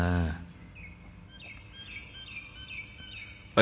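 A small bird chirping faintly in the background: a quick run of short, high chirps for about two seconds during the pause.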